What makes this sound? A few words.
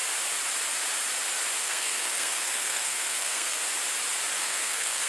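rocket engine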